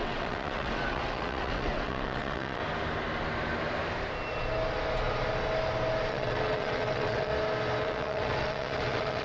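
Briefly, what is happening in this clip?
Diesel engines of big John Deere tractors, an 8320R and a 9230, running steadily under load as they push and pack a pile of chopped ear corn.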